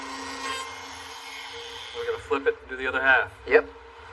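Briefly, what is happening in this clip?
Trim router with a bearing-guided straight bit running at a steady high whine. It is loudest.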